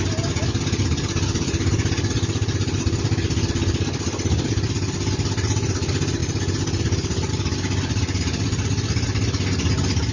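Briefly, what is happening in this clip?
Pumpboat engine running steadily as the outrigger boat cruises, a constant low hum under a steady rush of wind noise.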